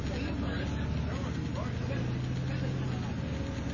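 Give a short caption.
Alexander Dennis Enviro400 MMC double-decker bus on the move, its diesel engine and drivetrain heard from inside the passenger cabin.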